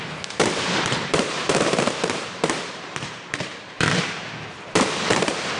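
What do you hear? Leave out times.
Aerial firework shells bursting in a professional display.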